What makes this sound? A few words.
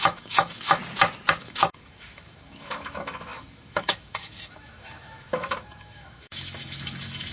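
spoon, frying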